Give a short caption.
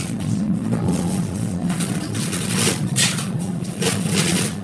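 Thin plastic masking film crinkling and rustling in irregular bursts as it is handled and tucked around a car's bodywork, over a steady low hum.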